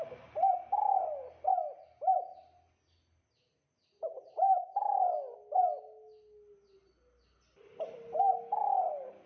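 Male spotted dove (tekukur) cooing: three calls about four seconds apart, each a quick run of four or five short coos that slide down in pitch.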